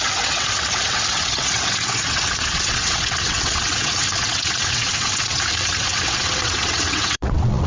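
A steady stream of water falling and splashing into a water-filled plastic tub with a dog lying in it, spilling over the rim. It cuts off suddenly near the end and gives way to a low rumble.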